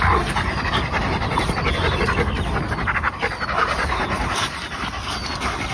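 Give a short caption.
Several large shepherd dogs panting.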